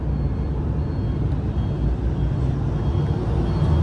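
Steady low road-vehicle rumble, with faint short high tones recurring about once a second.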